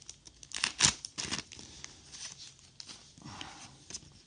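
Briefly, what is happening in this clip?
Foil trading-card booster pack torn open.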